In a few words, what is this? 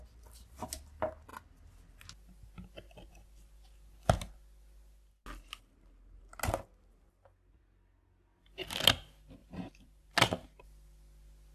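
stitch cutting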